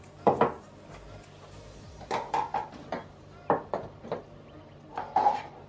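A metal teaspoon clinking and tapping against a small cup and a plastic tea sieve while sugar is spooned out, in four short groups of quick clinks with a brief ring.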